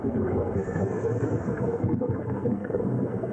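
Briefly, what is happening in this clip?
Scuba diving heard underwater: exhaled air from a diver's regulator bubbling steadily, with a few short hisses, likely inhalations through the regulator.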